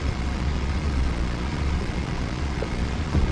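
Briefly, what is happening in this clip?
A vehicle engine running with a steady low rumble.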